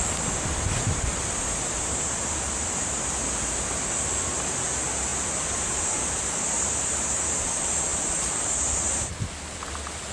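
Insects buzzing steadily at a high pitch, cutting off suddenly near the end.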